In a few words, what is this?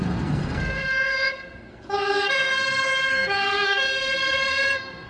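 fire engine siren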